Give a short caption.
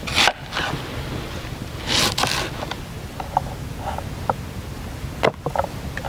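Kitchen knife chopping on a wooden cutting board, mincing garlic.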